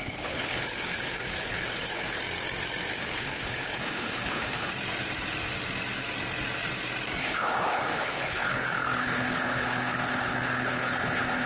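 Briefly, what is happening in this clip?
Tormach PCNC 770 CNC mill's spindle driving a fly cutter across round bar stock, taking 0.050-inch-deep passes to mill the first flat.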